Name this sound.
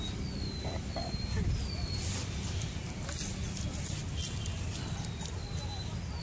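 bird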